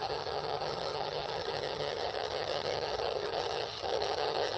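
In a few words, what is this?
static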